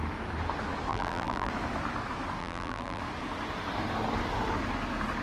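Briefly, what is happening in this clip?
Cars driving past on a city street.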